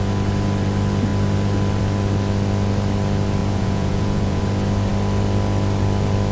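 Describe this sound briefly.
Steady electrical mains hum under a layer of hiss, unchanging throughout, with no other sound.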